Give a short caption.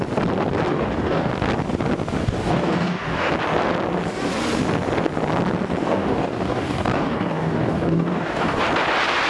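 Hexo+ quadcopter drone's motors and propellers buzzing close to the microphone, the pitch wavering up and down as it flies, under heavy wind rush on the microphone.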